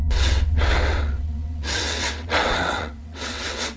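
Slow, heavy human breathing, about five audible breaths in and out, over a low droning hum that fades after the first second or two.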